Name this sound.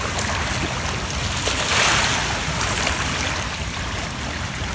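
waves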